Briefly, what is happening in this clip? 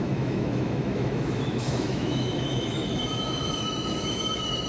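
New York City subway train of R62A cars pulling into a station: a steady low rumble.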